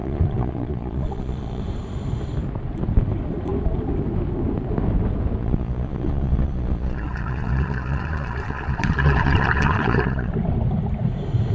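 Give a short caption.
Muffled underwater sound of scuba diving through a camera housing: a steady low rumble of exhaled bubbles and water.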